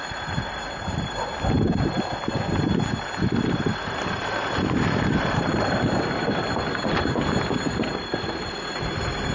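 2M62 diesel locomotive approaching at low speed, its diesel engines running with low, irregular rumbles and knocks, while a level-crossing warning bell rings steadily over it.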